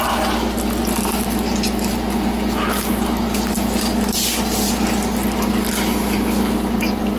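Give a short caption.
Close-up chewing and wet mouth sounds of someone eating pizza.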